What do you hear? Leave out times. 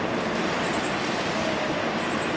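Steady outdoor background noise: an even hiss with no distinct sounds standing out.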